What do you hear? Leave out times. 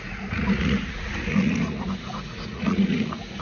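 Shar-pei puppy growling in repeated short pulses while mouthing a plush toy.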